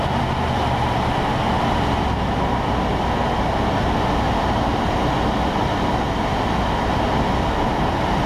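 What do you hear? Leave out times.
Cockpit noise of a T-10M light aircraft on final approach: a steady rush of air with a low drone that drops in pitch in a few steps as the plane descends toward the grass.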